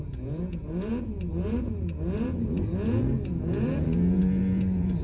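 Sport motorcycle engine revved hard during a burnout, its revs swinging up and down about twice a second, then held high for about a second before dropping near the end.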